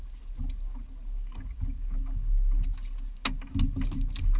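Small open boat on the sea: a steady low rumble of water against the hull and wind on the microphone, with a run of sharp knocks and taps on the deck starting about three and a half seconds in.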